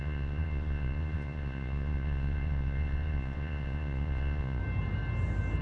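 A train approaching in the distance, heard as a steady low rumble, with several steady high ringing tones over it.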